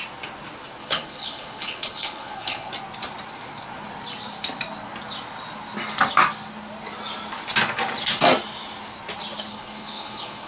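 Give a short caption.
Small clicks and taps of a screwdriver and laptop parts being handled on a workbench.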